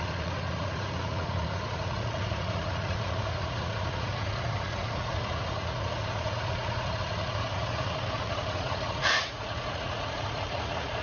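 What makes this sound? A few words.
diesel engine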